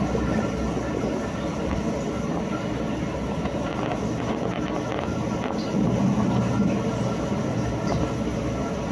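Aquarium pumps and circulating water running with a steady low hum and rushing noise, with a few faint clicks in the middle.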